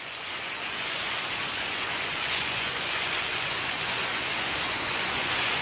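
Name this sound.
noise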